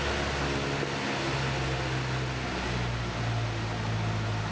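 Cessna 172's piston engine and propeller running steadily, heard from inside the cockpit; the engine note drops a little in pitch about three seconds in.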